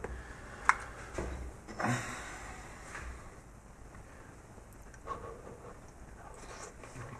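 A person eating from a plastic food tray with a metal fork: one sharp click about half a second in, then low, soft handling and eating noises.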